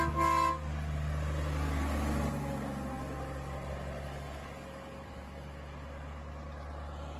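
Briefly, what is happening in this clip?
Semi-truck air horns sounding as the trucks pull away, each a chord of several tones.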